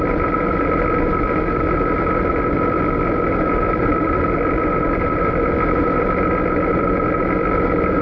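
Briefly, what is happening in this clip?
Polaris Sportsman 570 ATV's single-cylinder engine running at a steady cruise, heard from on board, with a steady whine over the engine noise.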